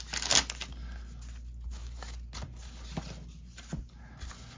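Trading-card pack handling: a short rustle of the paper wrapper about half a second in, then soft slides and light ticks of cards being handled and laid down.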